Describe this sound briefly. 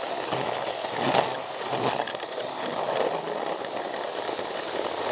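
A Plarail battery-powered toy train running steadily along plastic track, its small motor and gears whirring and its wheels rolling over the rail joints.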